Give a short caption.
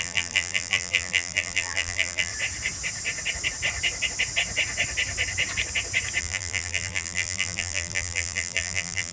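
Insects chirping and buzzing.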